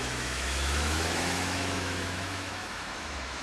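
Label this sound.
car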